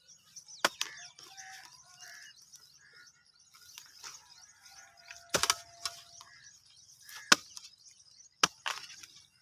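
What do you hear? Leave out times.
A kahi, a long-handled digging spade, chopping into the soil of a field furrow.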